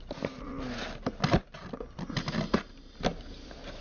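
Cardboard trading-card display box being handled and its lid pried and flipped open: a string of sharp clicks, taps and scrapes of card stock, with light rustling between them.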